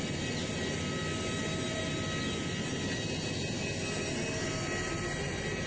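Jet airliner noise: a steady loud rush with thin, steady high whining tones over it.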